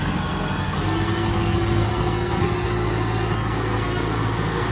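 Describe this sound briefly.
Kubota M6040SU tractor's diesel engine running steadily under load as it drags a disc plough through wet paddy mud.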